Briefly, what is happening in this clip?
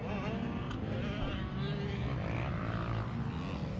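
Dirt bike engines running at the motocross track: a steady drone with the revs rising and falling.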